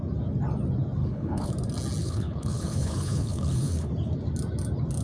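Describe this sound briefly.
Fishing reel being cranked, its gears ratcheting, over a steady low rumble.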